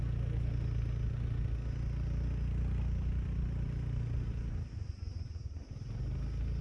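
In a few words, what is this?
vehicle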